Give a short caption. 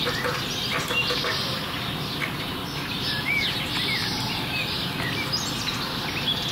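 Small birds chirping and calling over a steady outdoor background hiss.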